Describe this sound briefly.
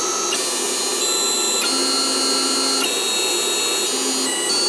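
Stepper motors driving the linear stages of a small CNC machine plotting with a marker.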